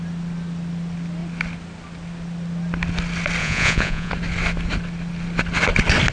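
Water sloshing and splashing against a sea kayak's hull next to the deck camera, building from about three seconds in, with a cluster of sharp knocks near the end.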